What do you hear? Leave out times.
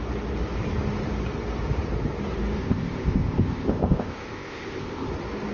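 Komatsu PC200 hydraulic excavator's diesel engine and hydraulics working steadily as it digs.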